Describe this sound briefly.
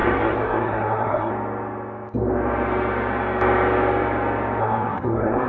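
Deep, gong-like metallic ringing.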